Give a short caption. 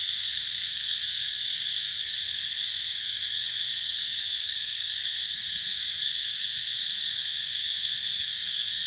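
Loud, steady chorus of insects: a continuous high-pitched drone that holds without pause or change.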